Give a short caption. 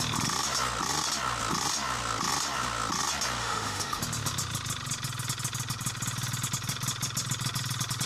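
Piaggio Zip SP scooter with a Malossi 172 two-stroke kit and PM Tuning PM59 expansion exhaust, warming up from cold.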